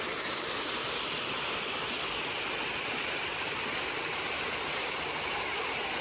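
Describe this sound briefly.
Creek water running and splashing down small cascades over rock ledges at a waterfall: a steady, even rush.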